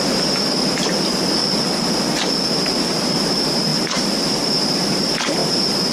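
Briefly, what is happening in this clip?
Insects chirring in a steady high-pitched drone.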